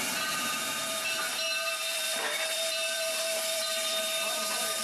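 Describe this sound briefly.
Granite Rock Company #10, an 0-6-0 tank steam locomotive, hissing steam with a steady whine.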